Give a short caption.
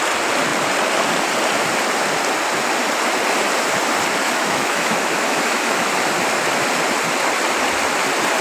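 Fast mountain river rushing over stones and small rapids.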